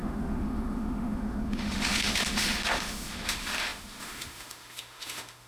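Low rumble of a car driving, heard from inside the vehicle, fading out about four seconds in, with crackling and crinkling from about two seconds in. Near the end, faint rustling and small clicks of hands rummaging in a canvas bag.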